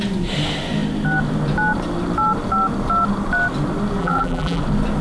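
Mobile phone keypad touch tones: seven short dual-tone beeps at an uneven pace as a phone number is dialed.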